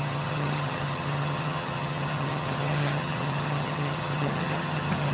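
Steady electrical mains hum on a 1982 live-gig cassette recording, with a few faint knocks.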